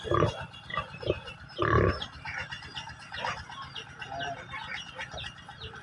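A pig grunting twice, once about half a second in and again, louder, about two seconds in, with faint short high chirps in between.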